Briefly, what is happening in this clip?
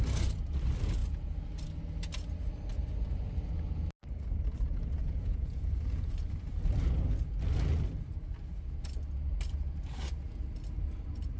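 Road noise inside a moving vehicle's cab on a dirt lane: a steady low rumble of engine and tyres, with light rattles and clinks now and then.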